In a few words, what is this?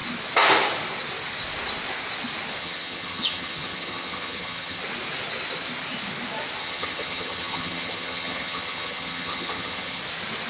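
rooster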